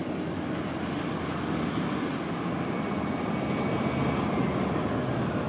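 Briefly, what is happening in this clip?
Freight train cars rolling along curved track: steel wheels clattering with thin wheel squeal, the noise growing louder as diesel-led trains pass close by.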